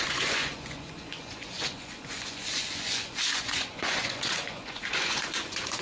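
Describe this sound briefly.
A thin plastic wrapper crinkling and rustling as it is handled and peeled off a slab of laminating butter laid on croissant dough, in irregular bursts with sharp crackles.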